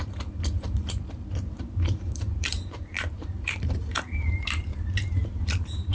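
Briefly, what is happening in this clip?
Close-miked chewing of rice and fried okra, with many sharp, wet mouth clicks and smacks throughout over a steady low hum.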